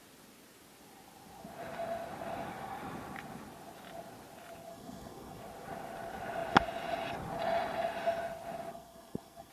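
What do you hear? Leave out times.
Wind rushing over an action camera's microphone as a rope jumper swings on the rope, with a whistling tone over the rush.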